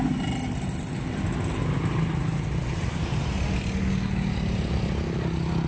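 Small motorcycle engines running as motorcycles pass close by on the road, among steady street traffic.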